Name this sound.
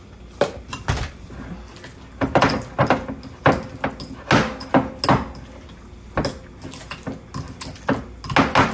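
utensil on bowl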